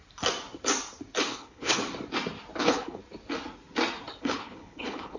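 Close-up crunching of a raw vegetable stick being chewed, crisp crunches coming about twice a second.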